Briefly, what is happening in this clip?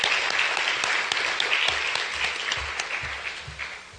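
Audience applauding briefly, with a few sharp single claps standing out above the rest.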